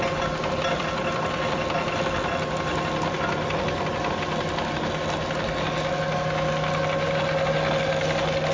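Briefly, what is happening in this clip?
South Bend Heavy 10 metal lathe running under power from its two-speed three-phase motor, spindle turning and feed gear train engaged: a steady hum with a constant whine, the gear train very quiet and smooth.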